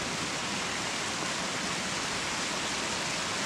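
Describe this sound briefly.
Mountain stream rushing over small rocky cascades and waterfalls: a steady, loud rush of water.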